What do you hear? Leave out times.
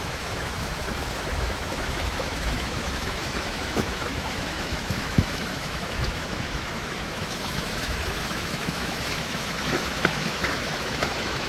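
Creek water flowing and rushing steadily, with a few faint clicks.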